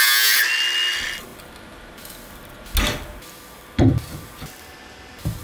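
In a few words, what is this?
power tool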